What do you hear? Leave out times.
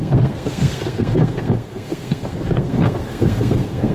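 Automatic car-wash water spray and foam pouring steadily over the car, heard from inside the cabin.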